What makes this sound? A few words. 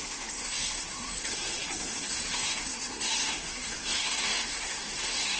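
freight train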